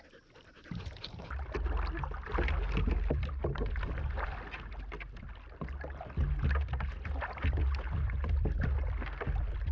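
Water splashing and lapping against a plastic kayak, with irregular knocks and splashes, under a strong low wind rumble on the camera microphone that sets in about a second in.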